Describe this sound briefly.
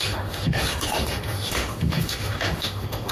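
Spoons scraping and clicking against plates as chatpate, a puffed-rice snack, is scooped up. The clicks come in short, irregular bursts.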